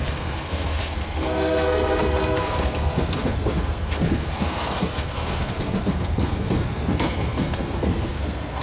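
Covered hopper cars of a freight train rolling past, wheels clicking and knocking over the rail joints. About one and a half seconds in, a locomotive air horn sounds one short chord from far up the train.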